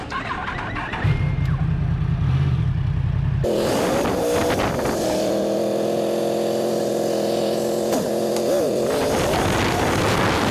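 Yamaha MT-10's 1000 cc inline-four engine, first a low rumble at idle, then from about three and a half seconds in running at a steady, higher note with wind hiss as the bike rides along; the sound cuts off sharply near the end.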